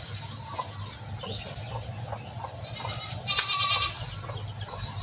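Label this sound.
goat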